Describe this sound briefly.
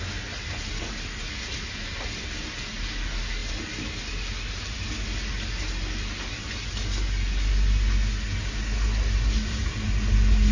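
Water spraying from a salon shampoo-basin hand sprayer onto hair and into the basin, rinsing out hair dye.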